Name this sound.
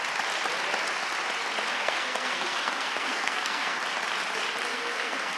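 applause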